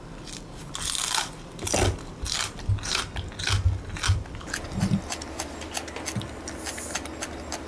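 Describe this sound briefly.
Close-miked chewing of raw Korean green onion (daepa).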